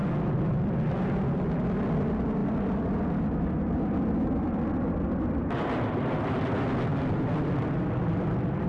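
Jet engine noise from a formation of four fighter jets (F-35, F-22, F-15 and F-16) flying overhead: a loud, steady rumble. About five and a half seconds in it turns suddenly hissier and brighter.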